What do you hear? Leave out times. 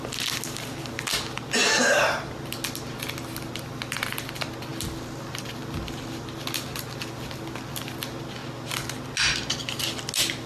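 Hands working paper and tissue stuffing.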